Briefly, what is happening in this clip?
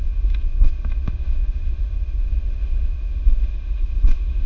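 Suzuki Jimny heard from inside the cabin driving slowly along a rutted dirt track: a steady low rumble of engine and tyres, with scattered knocks and rattles as it goes over bumps.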